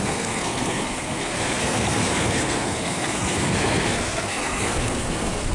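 Small waves washing up onto a sandy beach: a steady hiss of surf.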